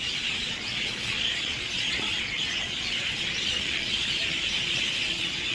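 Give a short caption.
A dense, unbroken chorus of many birds calling and chattering together in the trees, loud and steady throughout.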